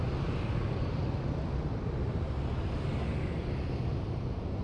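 City street traffic: motorbikes riding past over a steady low rumble.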